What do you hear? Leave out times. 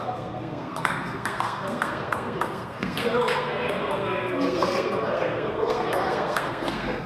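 Table tennis play: the celluloid ball clicking off rubber paddles and bouncing on the table in repeated rallies and serves, with voices talking throughout.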